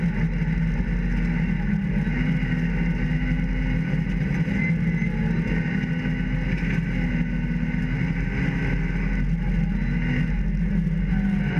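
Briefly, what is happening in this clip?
Rally car engine heard from inside the cabin, driven hard, its revs rising and falling again and again with throttle and gear changes.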